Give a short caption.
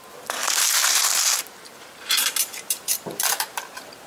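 Handling noise.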